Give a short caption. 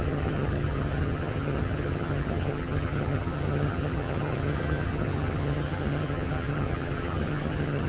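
Steady low rumbling background noise of a large, near-empty indoor concourse, with no distinct events.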